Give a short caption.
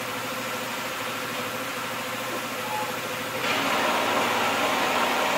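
Steady outdoor background with a faint low hum.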